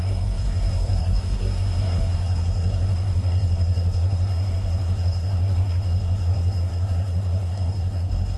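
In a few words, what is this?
diesel locomotive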